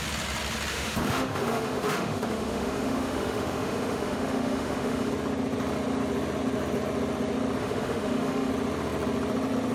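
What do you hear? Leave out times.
Aprilia MotoGP bike's V4 racing engine running at a fast warm-up idle, loud and lumpy.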